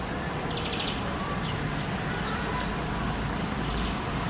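Small songbirds calling: scattered short, high chirps and a brief buzzy trill about half a second in, over a steady low rumble. A louder high call sets in right at the end.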